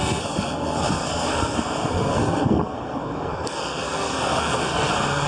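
Water spraying from a hose nozzle onto an evaporator fan shroud, a steady hiss and splatter of water on metal. The hiss thins for about a second near the middle.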